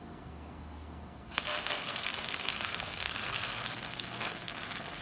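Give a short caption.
Angle grinder grinding the steel of a vibrating screen frame.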